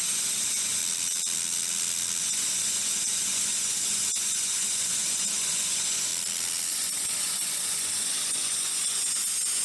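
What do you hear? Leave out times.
Handheld 1.5 kW laser welder welding sheet metal: a steady, unbroken high-pitched hiss from the welding head and weld, with a faint steady hum beneath.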